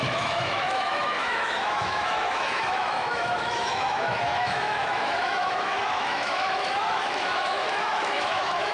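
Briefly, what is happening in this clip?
Live basketball game in an arena: steady crowd chatter and shouts in the hall, with the ball bouncing on the hardwood floor as players dribble up the court.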